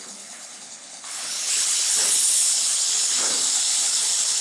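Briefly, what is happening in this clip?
Hose-fed paint spray gun.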